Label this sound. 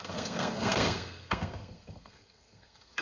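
hammer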